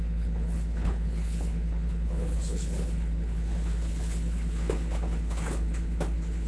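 Steady low hum of a window-type air conditioner, with a few light knocks.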